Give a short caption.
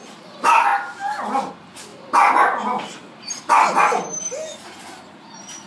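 Dog barking.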